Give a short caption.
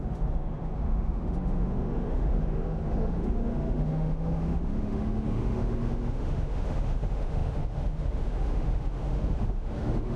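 Chevrolet Corvette C5 Z06's LS6 V8 heard from inside the cabin while lapping a race track, its revs climbing in several pulls and dropping back between them, over a constant low rumble.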